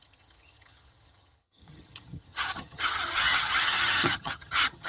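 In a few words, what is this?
cordless drill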